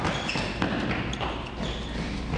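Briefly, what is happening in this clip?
Several people running in sneakers across a tiled floor: quick, irregular footsteps with short high squeaks of rubber soles.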